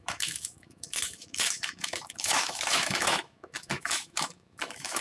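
Foil wrapper of an Upper Deck hockey card pack being torn open and crinkled by hand: a quick run of short, crisp rustles and crackles.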